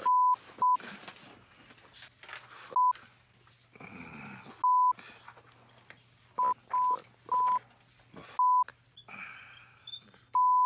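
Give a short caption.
Censor bleeps: about a dozen short single-pitch beeps at irregular intervals, each blanking out a swear word.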